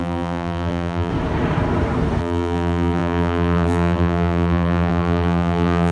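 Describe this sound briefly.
Virgin Trains Class 390 Pendolino electric train approaching, its running noise and steady motor hum growing louder throughout.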